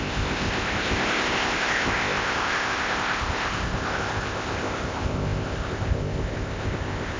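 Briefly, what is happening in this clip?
Choppy bay waves breaking and washing over a rocky shoreline.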